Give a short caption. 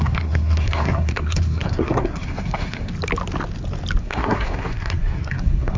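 A small boat's engine running with a steady low hum.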